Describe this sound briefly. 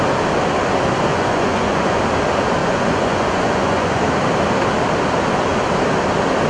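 Steady rush of airflow noise on the flight deck of an Airbus A320 descending with its engines at idle thrust, even and unbroken throughout.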